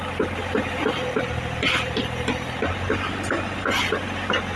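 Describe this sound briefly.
Building-site hand-tool work.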